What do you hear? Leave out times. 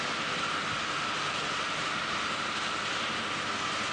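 Steady hiss of room noise.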